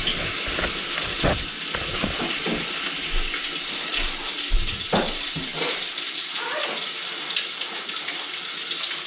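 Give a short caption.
Hot oil sizzling and crackling steadily in a countertop electric deep fryer, with a few knocks in between.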